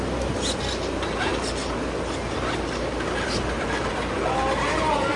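Indistinct background voices of people talking over a steady outdoor noise, with a few short clicks.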